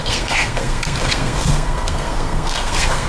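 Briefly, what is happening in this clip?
Glossy photobook pages being turned and smoothed flat by hand: faint, intermittent paper rustles and slides, with a few soft knocks from the book being handled.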